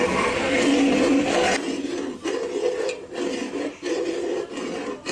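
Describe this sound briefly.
A metal ladle stirring and scraping around a steel pot of milk as it thickens and curdles for paneer.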